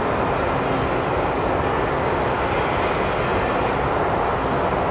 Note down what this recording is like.
Distant sounds heard from the edge of this vast hole in the ground. It's desolate sight on a warm summer day.